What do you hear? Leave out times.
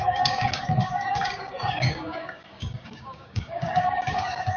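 Many basketballs being dribbled on a hardwood gym floor during warm-up drills: irregular, overlapping bounces throughout, with voices in the gym behind them.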